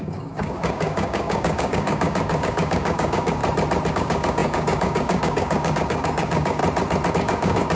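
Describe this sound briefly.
ES3 computerized embroidery machine stitching a design, its needle running in a fast, steady chatter.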